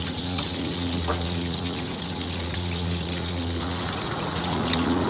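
Swimming pool circulation pump running at full flow: a steady low electric hum with water rushing through the pipes of the heat pump, and a few faint clicks. The heat pump's compressor has not yet started. A louder rushing noise builds near the end.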